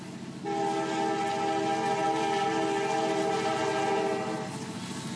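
CSX freight train's diesel locomotive sounding its air horn, a chord of several notes: a short blast right at the start, then a long blast of about four seconds that stops about four and a half seconds in. The locomotive's diesel engine keeps running underneath and after the horn.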